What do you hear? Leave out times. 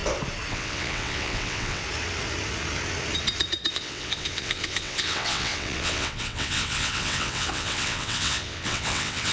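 Repair-shop noise: a steady low hum under stretches of hiss, with scattered light metal clicks and clinks as the wheel hub and brake dust shield are handled.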